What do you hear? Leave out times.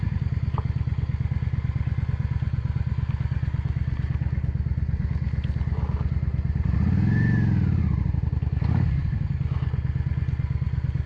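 Yamaha XVS 650 Drag Star Classic's air-cooled V-twin running steadily at low revs.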